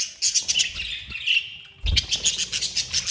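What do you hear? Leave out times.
Budgerigars chirping and chattering, many short calls.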